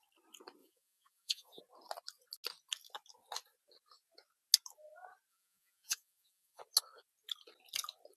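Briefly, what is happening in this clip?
Close-miked eating of vegetable khichdi by hand.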